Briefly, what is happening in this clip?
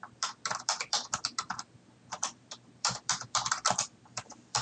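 Typing on a computer keyboard.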